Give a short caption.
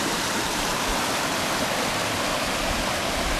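The Virgin River rushing and splashing over a shallow rocky riffle: a steady, unbroken water sound.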